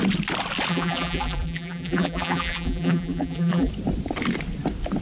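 Irregular splashing, clicks and knocks of water and gear around a fishing kayak while a hooked fish is reeled in.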